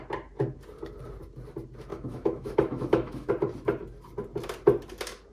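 Screwdriver turning a VESA mount screw into the back of a monitor by hand: a run of small, irregular clicks and ticks with faint rubbing as the screw is tightened.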